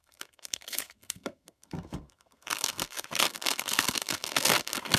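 Plastic wrapper of a trading-card value pack being cut with a serrated pocketknife blade and torn open by hand: scattered small clicks and a low thump about two seconds in, then continuous loud crinkling and tearing of the plastic.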